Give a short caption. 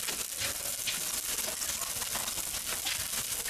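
Steady sizzling from beneath a rotisserie chicken in a hot charcoal kettle grill, with a few faint crackles: butter and meat juices frying in the drip pan over the glowing coals.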